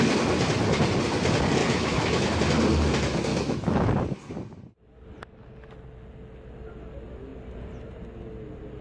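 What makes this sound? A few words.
passing train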